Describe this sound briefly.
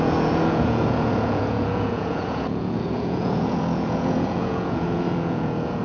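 Ducati adventure motorcycle's engine running steadily under way on a dirt road, its pitch rising and falling a little, over a constant rush of wind and tyre noise.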